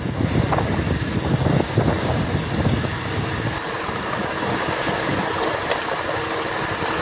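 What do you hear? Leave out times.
Engine of a Kodiak K10 tracked digger derrick running steadily.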